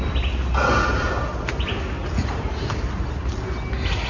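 Birds calling: a few short chirps, with one louder call about a second in, over a low steady rumble of outdoor air.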